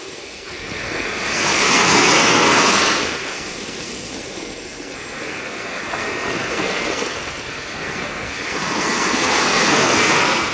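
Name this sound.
sea waves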